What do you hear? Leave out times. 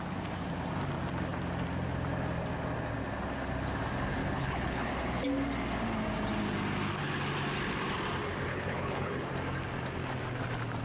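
Vehicle engines running at low speed, their revs rising and falling.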